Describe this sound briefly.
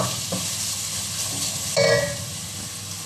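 Carrot and red chili strips frying quietly in oil in a metal pot while a wooden spatula stirs them, knocking and scraping against the pot. A few scattered knocks come early.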